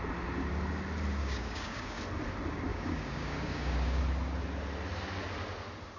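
A Class 628 diesel railcar's engine drone dying away as the train draws off along the line, with a few rail clicks about one and a half seconds in. Wind buffets the microphone, and the sound fades out near the end.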